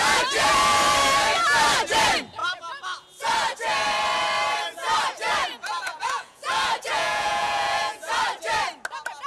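A group of young people shouting and cheering together in unison. There are three long drawn-out cheers of about two seconds each, with shorter shouts in between.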